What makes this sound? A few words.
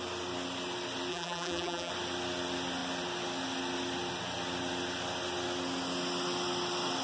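machine hum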